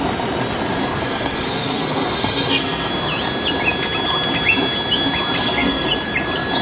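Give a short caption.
Striated bulbul calling in quick runs of short falling chirps over the hiss of running stream water, with several steady high whining tones behind that cut in and out abruptly.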